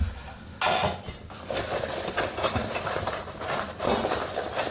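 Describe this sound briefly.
Handling noise as a metal camping cup is worked into a fabric pouch: fabric rustling and scraping, with a few light metal knocks.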